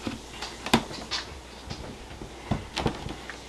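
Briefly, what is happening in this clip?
Irregular wooden knocks, taps and clatter as finger-jointed cedar boards are handled and fitted together on a table.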